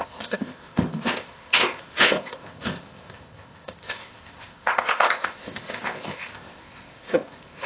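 Scattered metal clinks and knocks as a mounting bolt is slipped by hand through a snowmobile's front tunnel mount into the rear suspension skid, over a steady low hum.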